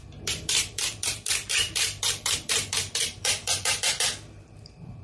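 Knife blade scraping quickly across the teeth of a handheld stainless steel grater, clearing off freshly grated ginger in a fast, even run of rasping strokes that stops about four seconds in.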